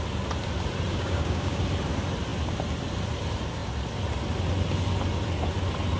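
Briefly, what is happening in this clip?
Off-road trucks and SUVs crawling slowly along a dirt trail: engines running with a steady low rumble.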